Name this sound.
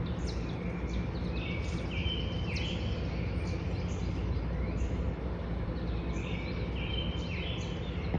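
bird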